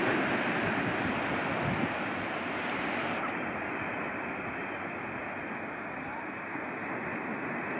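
Small waves breaking and washing up a sandy beach, a steady rushing surf noise, with wind gusting on the microphone.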